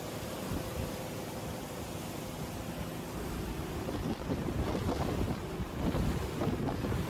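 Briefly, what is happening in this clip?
A motorboat's engine running steadily at towing speed while pulling a water skier, over the rush of the boat's wake.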